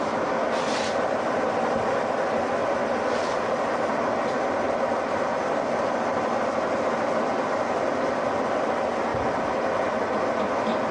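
Old horizontal milling machine running steadily, its gear drive droning as a boring bar turns in the drive mount, with a light regular ticking near the end.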